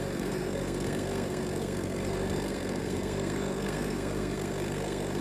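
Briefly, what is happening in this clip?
Two-stroke chainsaw engine idling steadily while its low-speed mixture needle is turned to find peak idle RPM during carburetor tuning.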